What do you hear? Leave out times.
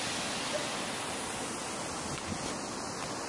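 Fountain water cascading down a stone wall into a shallow pool: a steady, even rush.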